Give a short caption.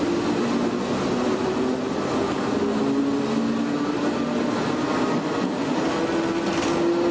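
Shin-Keisei 500-series electric railcar with nose-suspended traction motors running along the line: a steady rumble of wheels on rail under the humming whine of the motors and gears. The whine rises slowly in pitch as the train gathers speed.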